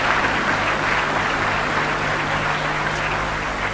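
A large audience in a hall applauding with steady, even clapping.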